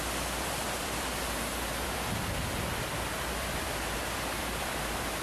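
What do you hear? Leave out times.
River water rushing over rocky shoals and spilling through rapids: a steady rushing noise that grows slowly louder.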